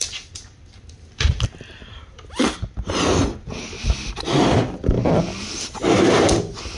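A person blowing up a rubber balloon by mouth: three long puffs of breath into it, each under a second, about a second and a half apart, after a sharp short sound some two seconds in.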